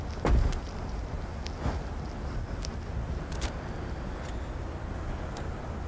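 A single solid thump of a car body panel being shut about half a second in, then a few faint clicks over a low steady rumble.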